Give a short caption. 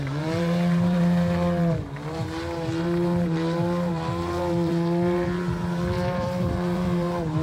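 Desert Aircraft DA 200 twin-cylinder gasoline engine of a large aerobatic model biplane, running hard in flight, its pitch dropping briefly and climbing back again and again as the throttle is chopped and reopened through the manoeuvres.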